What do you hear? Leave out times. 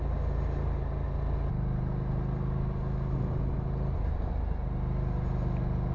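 Ducati Scrambler's L-twin engine running steadily under way, with a loud low rumble.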